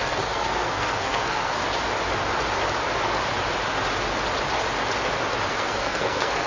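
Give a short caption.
Steady rainfall: an even, dense hiss with individual drops ticking through it.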